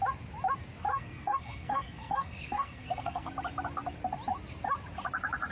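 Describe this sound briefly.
White-breasted waterhen calling.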